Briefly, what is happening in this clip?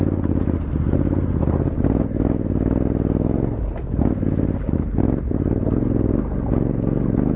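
Honda CRF1100L Africa Twin's parallel-twin engine running steadily at low speed as the bike climbs a loose, rocky gravel track. Stones knock and rattle under the tyres now and then, and the engine note dips briefly a few times.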